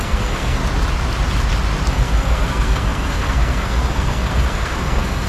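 Steady rain falling on a wet slatted patio table and garden plants, with a couple of sharp single drop ticks near the end.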